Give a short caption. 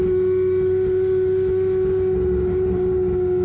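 Four-rotor turbocharged Mazda RX-7 rotary engine running hard, heard loud from inside the cockpit as a steady high engine note.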